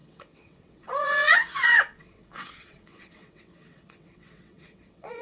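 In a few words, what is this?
baby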